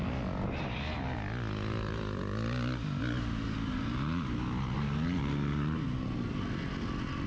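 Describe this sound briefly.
Wind buffeting a helmet-mounted camera at speed over the electric whine of an Alta Redshift MXR dirt bike's motor, which keeps rising and falling in pitch as the rider accelerates and backs off.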